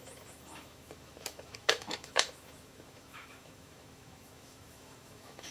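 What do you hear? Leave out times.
Irregular sharp clicks and taps of metal transistor cases and multimeter test probes being handled and set down on a wooden workbench while the transistors are tested.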